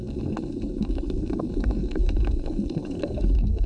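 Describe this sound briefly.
Underwater sound on a shallow reef, as picked up by a submerged camera.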